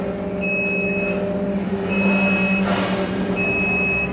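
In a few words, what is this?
goods lift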